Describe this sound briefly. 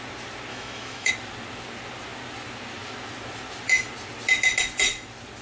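Metal spoon clinking against the side of a ceramic mixing bowl while stirring potato salad.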